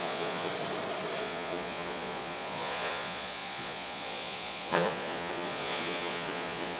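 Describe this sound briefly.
Metal lathe running steadily with a steel disc spinning in its chuck, a continuous mechanical noise.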